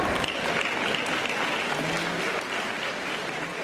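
Audience applauding, faint and slowly fading away.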